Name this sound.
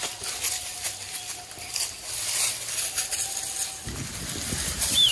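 rustling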